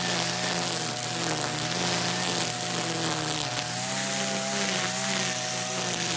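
Brush cutter engine running at high speed while its line head cuts through tall grass, the pitch dipping and recovering slightly several times as it meets the grass.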